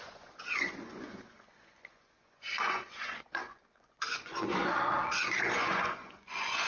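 Flat metal spatula stirring and scraping through watery fish curry in a metal kadhai, in several short bursts with brief pauses between them.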